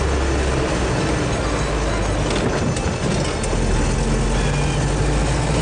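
Car engine running under way, heard from inside the cabin with a steady low hum. A few short clicks or knocks come about halfway through, after which the engine note settles lower.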